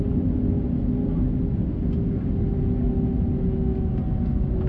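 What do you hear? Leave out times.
Cabin noise inside an Airbus A320neo airliner.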